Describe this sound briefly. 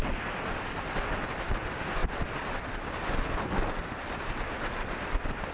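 Loud, gusting wind buffeting a helmet-camera microphone as the horse gallops flat out, with heavy low rumbles that swell and fade.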